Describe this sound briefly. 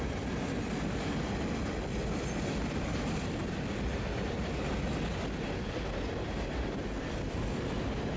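Freight train cars rolling past on the mainline: a steady rumble of steel wheels on rail.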